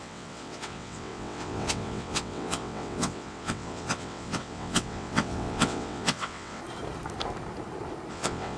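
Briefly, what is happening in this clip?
Wood fire crackling in a small folding camp wood stove, with sharp irregular pops and snaps one or two at a time over a steady low hiss of the burn.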